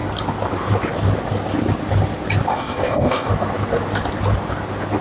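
A few faint computer keyboard clicks, scattered and irregular, over a low steady hum of background noise.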